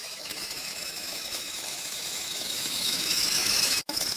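Battery-powered toy Thomas the Tank Engine running along plastic track, its small electric motor and gears whirring steadily with a high whine. The sound grows a little louder and drops out for an instant near the end.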